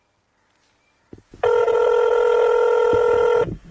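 Ringback tone of an outgoing mobile phone call: one steady ring about two seconds long, starting about one and a half seconds in, with faint clicks just before it.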